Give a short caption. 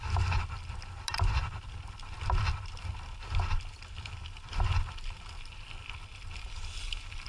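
Dog scooter rolling along a rough trail behind two pulling dogs.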